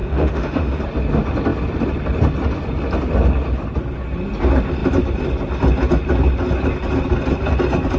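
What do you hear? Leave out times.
Gorenje WNEI front-loading washing machine tumbling a wet, sudsy load during a 90 °C cotton main wash: the motor turns the drum while the laundry and water slosh and flop inside.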